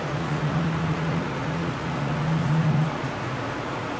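Steady background hiss with a low, even hum that stops about three seconds in.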